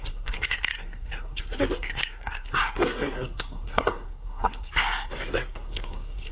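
Metal spoon scraping and clicking against a roasted beef marrow bone as the marrow is scooped out, in irregular sharp clicks and short scrapes.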